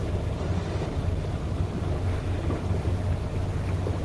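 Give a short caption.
Cabin cruiser under way on calm water: a steady low hum with the wash of water along the hull and some wind noise.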